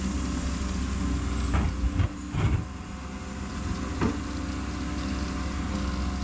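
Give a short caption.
Hyundai 140 tracked excavator's diesel engine running steadily under load while it digs, with the hydraulics whining as the boom and bucket work.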